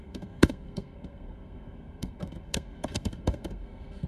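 Computer keyboard keystrokes: one sharp keystroke about half a second in, then a quick run of key presses from about two seconds in until near the end, as a word is typed.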